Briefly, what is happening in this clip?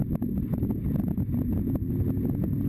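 Open-wheel race car's engine running hard at speed, heard loud from the car itself.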